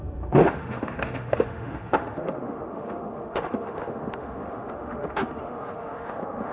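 Skateboard on concrete: a loud board slap about half a second in, a few sharp clacks of the deck and wheels, then the wheels rolling steadily over concrete with an occasional click.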